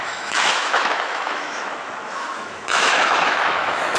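Fireworks going off: a bang about half a second in and a louder one about three seconds in, each trailing off slowly, with a short sharp crack at the very end.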